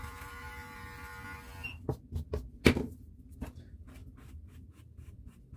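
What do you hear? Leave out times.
Electric beard clippers running with a steady buzzing hum as they trim along the neck under the beard.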